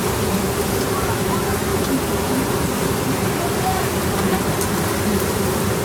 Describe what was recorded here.
Recorded with a pair of DPA4060s and a Marantz PMD661